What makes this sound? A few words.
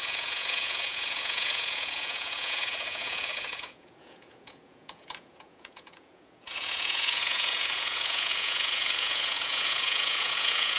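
power ratchet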